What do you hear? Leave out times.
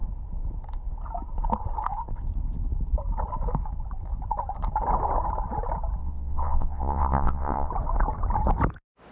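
Muffled underwater gurgling and low rumble of a mountain river, picked up by a submerged action camera.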